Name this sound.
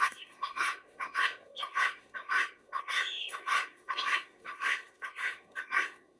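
guinea fowl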